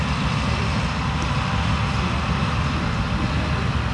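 Farm tractors' diesel engines running steadily, a constant low rumble with no revving.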